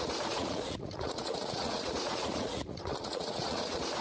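Water rushing and splashing against the side of an outrigger fishing boat, mixed with wind buffeting the microphone. The sound drops out for a split second twice.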